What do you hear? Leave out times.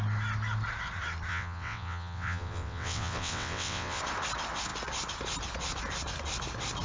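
Hand-operated barrel pump inflating an inflatable canoe.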